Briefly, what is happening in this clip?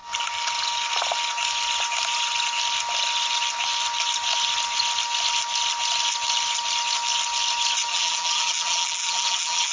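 Small 4-cup Betty Crocker drip coffee maker heating and brewing, heard fast-forwarded.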